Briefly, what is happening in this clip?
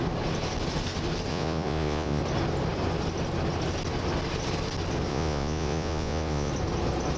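Volvo B7TL double-decker bus on the move, heard from the upper deck: its six-cylinder diesel and the road noise running steadily and loud, with the droning 'hoover' sound of this bus.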